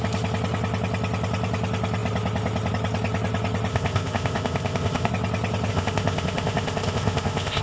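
A wooden fishing boat's engine running steadily, with an even, rapid chug.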